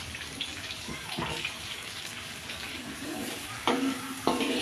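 Blended spice paste sizzling and crackling in hot oil in a wok. Near the end a metal spatula scrapes across the wok twice as the paste is stirred.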